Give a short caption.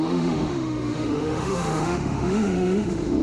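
Classic enduro motorcycle engine heard up close from the bike, revving up and down continuously as it is ridden hard over grass and dirt.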